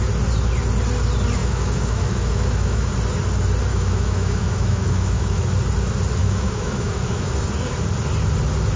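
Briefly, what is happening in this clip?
Honeybee swarm buzzing: a steady, even hum from the mass of bees on the ground at close range, with a steady high-pitched whine running above it.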